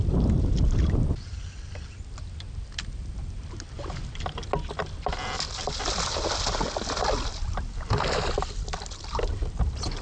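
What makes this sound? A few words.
fish splash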